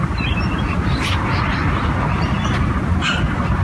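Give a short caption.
Tennis ball tapping repeatedly on the edge of a tennis racquet's frame, a series of light, sharp knocks, with birds chirping in the background.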